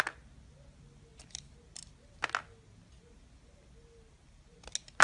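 A utility-knife blade cutting into a bar of soap, giving a handful of short, sharp, crisp crunches as it bites in and pieces snap off. They come at irregular intervals, and the loudest is near the end.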